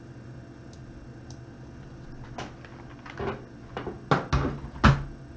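A steady low hum, then a handful of short knocks and rustles in the second half, the two loudest about a second apart near the end.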